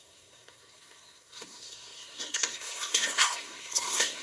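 Raw mutton pieces sizzling in hot mustard oil with fried onions in a steel pot while a steel ladle stirs and scrapes the pot. The sizzle starts after a quiet second and a half and grows louder, with several sharp scrapes of the ladle.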